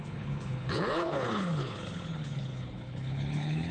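Twin-turbo Ford GT's V8 running at low revs in a low gear, with one quick rev blip about a second in. Near the end the note climbs steadily as the car accelerates.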